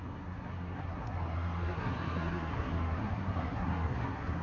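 Road traffic noise with a steady low rumble, swelling to a peak midway and easing off near the end, like a vehicle going by.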